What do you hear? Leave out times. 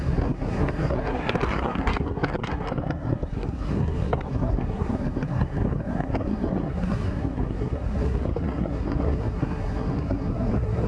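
Off-road dune buggy's engine running steadily as it drives over desert sand, its note shifting a little with the throttle.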